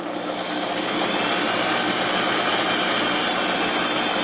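Electric stand mixer motor running with its twin beaters mixing flour into creamed butter for sugar cookie dough. It builds up over the first second or so, then runs steadily.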